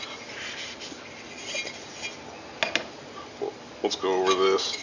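Pieces of a hard-anodized aluminium backpacking cookset being handled: pot and lid clinking, rubbing and scraping against each other. Sharp clinks come about three and four seconds in.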